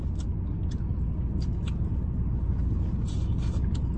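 Steady low hum inside a running car's cabin, with scattered small wet clicks of chewing and mouth smacks as corn on the cob (Mexican street corn) is eaten.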